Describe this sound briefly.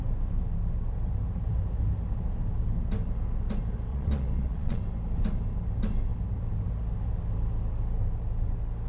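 P865 light-rail car #144 running on old jointed track, heard from its cab: a steady low hum.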